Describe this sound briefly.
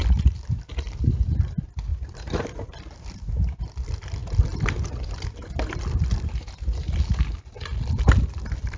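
Bicycle rolling along a gravel path: tyres crunching over the stones and the bike rattling in dense, irregular clicks and knocks over a low rumble, with a few brief lulls.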